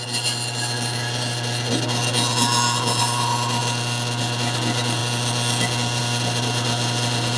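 Electric dough-kneading machine running steadily with a constant motor hum as it works a batch of pasta dough, then switched off right at the end.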